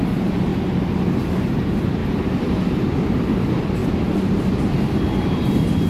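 Steady low rumble and hum from a Berlin U-Bahn F-type train at an underground platform. A faint high steady tone comes in for about a second near the end.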